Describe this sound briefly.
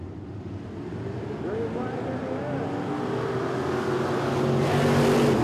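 A pack of street stock dirt-track cars at racing speed, their V8 engines revving hard.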